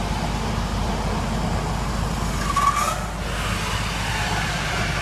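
Steady rush of water flowing through a BERMAD control valve and its test-bench pipework. About three seconds in there is a brief rising squeak and a sharp click, and the rushing changes as the valve is shut with its manual operator and the flow is diverted to the relief line.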